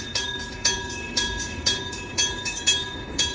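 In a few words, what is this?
crossing bell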